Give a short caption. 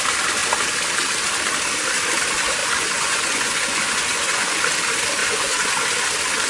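Water falling from a rock overhang and splattering on the rock below, a steady hiss like heavy rain.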